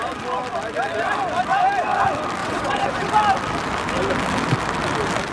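Several people cheering and shouting over one another in celebration of a goal, with no clear words. The voices thin out into a rougher, noisier murmur in the second half.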